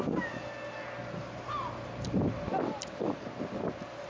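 Wind rumbling on the microphone, with a few short murmured voice sounds scattered through it.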